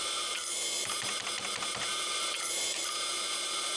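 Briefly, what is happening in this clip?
Old 8 GB hard drive running with its cover off.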